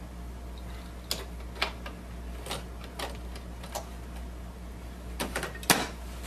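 Plastic clicks and taps as an ink cartridge is pushed into its slot in a Brother MFC-J5920DW inkjet printer's ink bay. The ink cartridge cover snaps shut about six seconds in, the loudest click. A steady low hum runs underneath.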